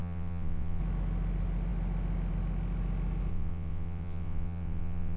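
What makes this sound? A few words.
diesel engine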